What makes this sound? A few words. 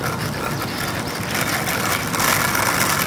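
skateboard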